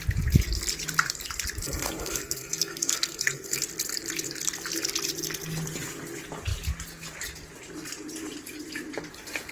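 Water running from a hose into a bucket and spilling over its rim, a steady splashing trickle.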